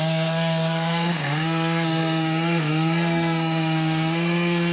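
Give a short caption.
STIHL MS 881 chainsaw's 121.6 cc two-stroke engine at full throttle, sawing into a teak trunk.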